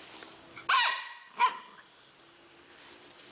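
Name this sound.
dog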